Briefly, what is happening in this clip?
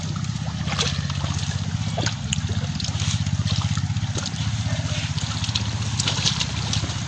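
A dog wading through shallow muddy pond water and water hyacinth, with irregular splashing, sloshing and crackling of plant stems. A steady low hum runs underneath.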